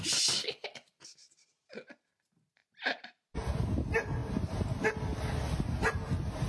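Dog barking and yelping: short, loud yelps at first, then barks about once a second over steady outdoor noise.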